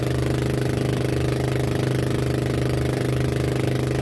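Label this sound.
boat engine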